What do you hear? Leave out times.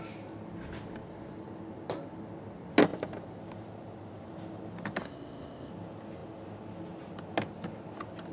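Sharp knocks and clatters as a coffee tray is handled and knocked against a metal shelf rail.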